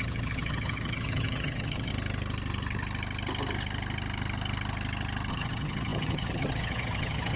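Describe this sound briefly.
1946 Case VAC tractor's four-cylinder engine running steadily as the tractor drives along.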